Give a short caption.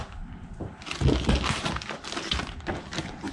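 Packing foam and cardboard being handled and shifted, giving irregular crackles, rubs and light knocks.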